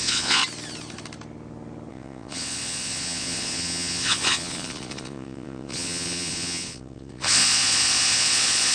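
Cordless drill boring holes through the bottom of a metal cup: the motor runs on and off while the bit bites into the metal in several spells, each with a high-pitched cutting noise. The loudest spell starts about seven and a half seconds in.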